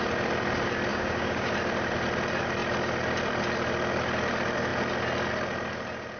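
Zetor 3511 tractor's three-cylinder diesel engine running steadily while it pulls a potato planter. The sound fades out near the end.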